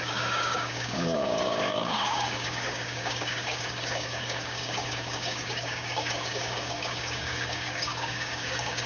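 A steady background hiss like running water over a constant low hum, with a short murmured voice about a second in.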